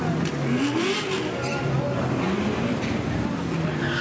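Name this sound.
car engine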